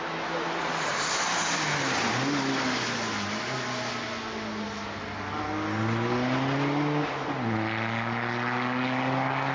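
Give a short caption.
Škoda Fabia RS race car's engine revving hard under acceleration. The pitch climbs and drops back sharply at each of several gear changes.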